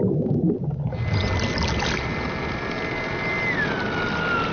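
A small motor whines at a high pitch over water noise; splashing hiss comes with it at the start. Near the end the whine drops in pitch.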